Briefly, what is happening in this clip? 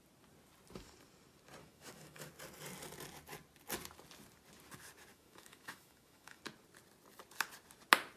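Scissors cutting open the taped end of a cardboard package: scattered sharp snips with packing tape and cardboard tearing and crinkling between them.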